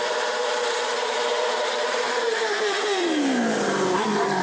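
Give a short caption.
Stunt sport motorcycle engine revving up and down again and again, its pitch rising and falling through the tricks.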